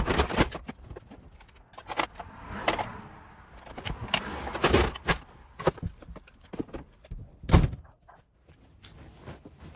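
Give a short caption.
Tools and equipment being rummaged and handled: an irregular string of scrapes, clunks and rattles.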